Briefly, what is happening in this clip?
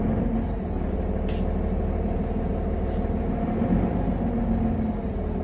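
Heard from inside the cabin, a 2007 Solaris Urbino 18 III articulated bus drives on its DAF PR228 diesel engine, its note shifting a little with speed.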